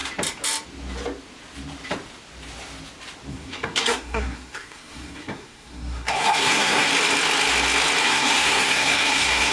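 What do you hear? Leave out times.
Irregular clicks and knocks as a wooden block is clamped and adjusted in the lever-operated mortising table of a combination woodworking machine.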